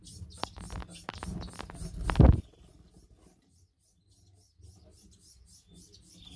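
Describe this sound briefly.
Rubbing and light knocking of handling noise on the microphone, with a few brief canary chirps.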